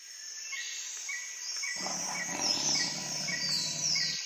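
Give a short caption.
Nature ambience of chirping insects and birds fading in.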